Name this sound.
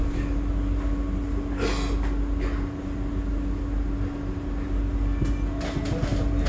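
metro train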